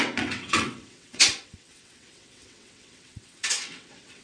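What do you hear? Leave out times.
Handling noises.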